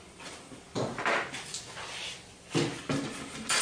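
Plywood apple box handled on a plywood workbench: a few wooden knocks as it is set down and shifted, then a short, louder scrape of wood on wood near the end.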